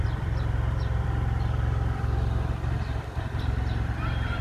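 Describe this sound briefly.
Stryda 600S amphibious boat's hydraulic wheel-leg system running with a steady low drone as the legs extend and lift the hull off the ground.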